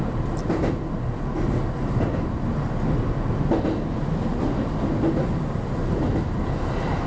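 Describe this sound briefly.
Electric commuter train running steadily, heard from inside the front car: a continuous low rumble of wheels and running gear, with scattered wheel clicks over the rails, as it crosses a steel truss bridge and runs on onto plain track.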